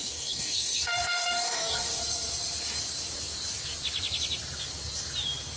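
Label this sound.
train horn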